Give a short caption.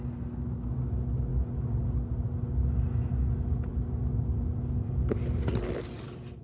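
Steady low rumble with a constant mechanical hum, with a few faint clicks and scrapes.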